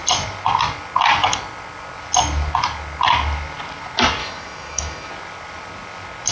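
Computer mouse clicking: about a dozen short, irregular clicks, some in quick pairs, the sharpest about three and a half seconds in.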